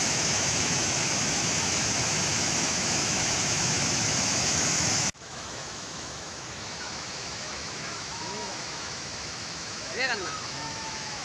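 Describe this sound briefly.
Hogenakkal Falls on the Kaveri river: heavy white water pouring over rock ledges, a loud, steady rush.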